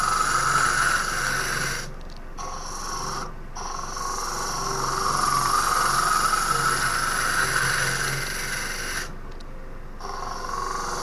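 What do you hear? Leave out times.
Gouge cutting green Japanese ornamental cherry end grain on a running wood lathe, throwing wet shavings, over the lathe's steady hum. It comes as about five long cutting passes, each rising in pitch, with short breaks between them as the tool comes off the wood.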